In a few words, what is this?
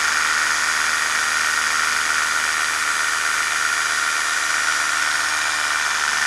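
aircraft engine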